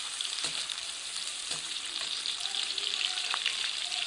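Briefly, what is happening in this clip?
Sliced onions sizzling steadily as they fry in hot oil in a metal wok.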